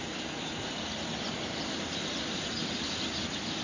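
Steady outdoor background noise with a faint constant hum running through it.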